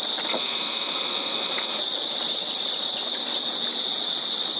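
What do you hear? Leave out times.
A steady, dense, high-pitched insect chorus.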